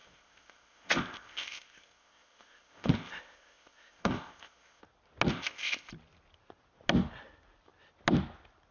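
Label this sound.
axe chopping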